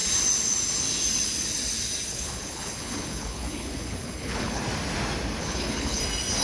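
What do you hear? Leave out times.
Freight train of enclosed autorack cars rolling past close by: a steady rumble of wheels on rail, with high-pitched wheel squeals that come and go several times.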